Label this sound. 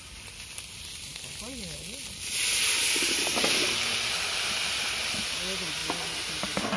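frying food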